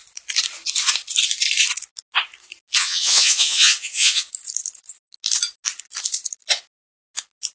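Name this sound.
slime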